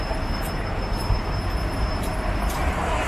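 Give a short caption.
Steady rumble of road traffic, cars and a bus, running across the bridge's road deck.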